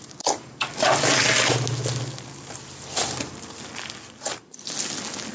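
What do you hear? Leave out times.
Thick, stringy slime being stretched, folded and pressed by hand, giving irregular bursts of sticky crackling and stretching sounds.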